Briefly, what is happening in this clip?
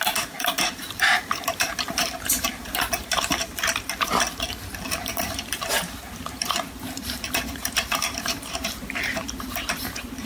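Puppies drinking from a hanging water bottle, licking and chewing at its metal spout: a rapid, irregular stream of small clicks and ticks with wet lapping.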